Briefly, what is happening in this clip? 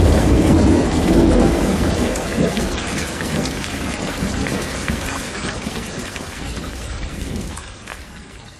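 Steady rain with many distinct drops striking a surface.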